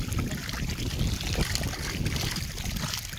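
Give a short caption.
Wind buffeting the microphone as a steady, uneven low rumble, with faint splashing of fish crowded in shallow floodwater.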